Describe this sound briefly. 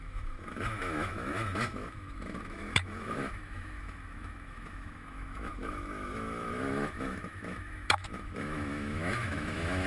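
Dirt bike engine revving up and falling back over and over as it is ridden hard along a trail, heard from a helmet-mounted camera with a rush of wind noise. Two sharp knocks come in the later part.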